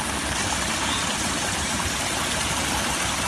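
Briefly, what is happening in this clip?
Small stream running and trickling over rocks: a steady rush of water.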